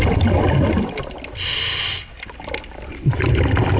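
A scuba diver breathing through a regulator underwater. A loud rush of exhaled bubbles comes first, then a short hiss of inhaling about two seconds in, then another rush of bubbles near the end.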